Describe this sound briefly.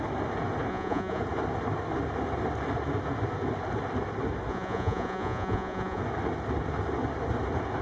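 Steady, dense din of heavy quarry machinery: a tracked mobile rock crusher running while a CAT 330D excavator and a CAT wheel loader run their diesel engines.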